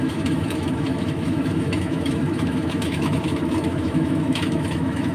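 Steady hum of a kitchen range hood fan, with scattered small crackles of fish frying in oil in a pan.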